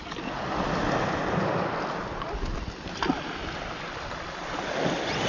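Small sea waves breaking and washing up over a pebble beach, swelling and ebbing, with a couple of short clicks and some wind on the microphone.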